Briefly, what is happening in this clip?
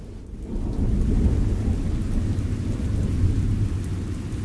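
Low rumbling, crackling noise of a microphone being handled and rubbed.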